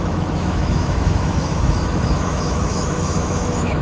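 Steady low running of the truck's 6.7 Cummins diesel engine while the Altec boom is worked by its hydraulics and moves.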